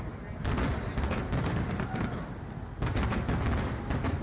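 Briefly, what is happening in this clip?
Fireworks display going off: many sharp bangs in quick succession with crackling, coming in several loud waves.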